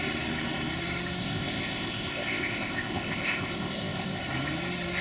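Diesel engine of an approaching 060-DA (Sulzer-engined LDE2100) diesel-electric locomotive running under power, its engine note wavering slowly up and down in pitch.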